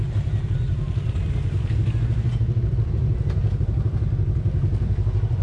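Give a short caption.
Polaris RZR side-by-side's engine running at a steady pace as it drives along a dirt trail, a low, even drone heard from the cab with a few faint knocks.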